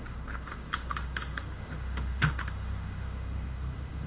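Computer keyboard typing: irregular key clicks as a word is typed, with one louder keystroke about two and a half seconds in.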